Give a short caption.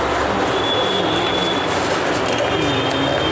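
Steady background street noise.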